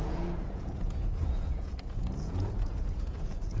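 Mazda RX-8's twin-rotor Wankel rotary engine heard from inside the cabin while sliding on snow, running at low revs; its pitch falls just at the start and rises again about two and a half seconds in.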